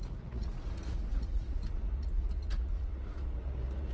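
Car driving along a road, heard from inside: a steady low engine and tyre rumble, loudest around the middle, with a few light clicks.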